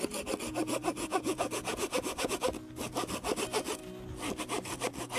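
Hand saw cutting through wood in quick back-and-forth strokes, pausing briefly twice, after a couple of sharp knocks at the start.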